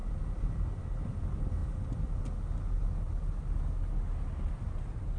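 Car driving slowly, heard from inside the cabin: a steady low rumble of engine and tyres on the road, with one light click about two seconds in.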